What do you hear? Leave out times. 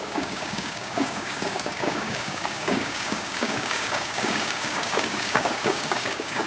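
Two Tennessee Walking Horses wading through a shallow creek: irregular splashing of their hooves in the water over an even rush of water.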